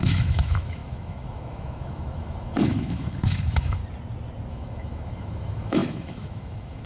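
Aerial firework shells bursting overhead: four sharp booms, the middle two close together, each trailing off in a rolling echo.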